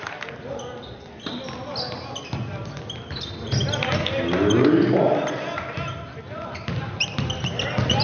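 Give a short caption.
A basketball bouncing on a hardwood gym floor amid shouting voices.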